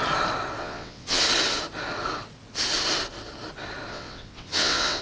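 A man gasping for breath, four deep gasps about a second and a half apart: he has just come up for air after being cut off from it underwater.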